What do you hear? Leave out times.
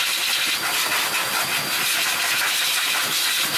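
High-velocity dog dryer (water blower) running: a continuous rush of air with a faint steady motor whine.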